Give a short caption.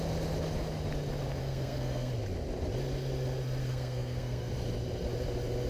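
Car engine and road noise while driving, with a steady low rumble. The engine note shifts with speed.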